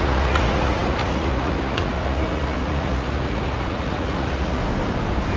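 Steady road traffic noise from cars on a city street.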